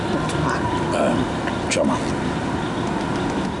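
Steady rumbling background noise with a faint constant hum under it, with a single short spoken word about two seconds in.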